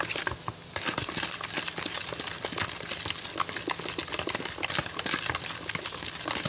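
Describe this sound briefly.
Spatula stirring beaten egg into creamed butter and sugar in a mixing bowl: a steady run of wet squelching and scraping with irregular small clicks as the soft dough is worked.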